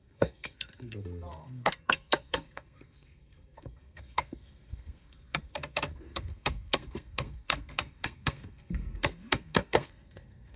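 A heavy chopping knife's steel blade knocking and tapping against bamboo strips and slats: a run of sharp, uneven clicks, thickest in the second half, with a few spoken words.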